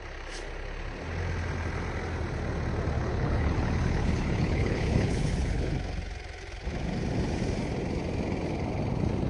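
Mitsubishi Pajero 4's 4M41 3.2-litre four-cylinder turbodiesel working under load as the SUV drives through deep snow, growing louder as it comes closer. The engine note drops briefly about six and a half seconds in, then builds again.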